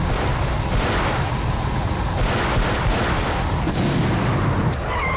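Several pistol shots fired in quick succession over the sound of a vehicle. Near the end comes a short high squeal of tyres as the SUV speeds off.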